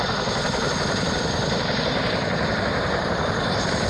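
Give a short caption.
CH-47 Chinook tandem-rotor helicopter running on the ground with its engines at full throttle and rotors turning, a steady loud rush of rotor noise with a high turbine whine on top.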